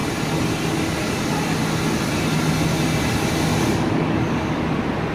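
Conventional passenger coaches rolling slowly past on the rails as the train pulls into a station: a steady rumble of wheels on track with a low hum.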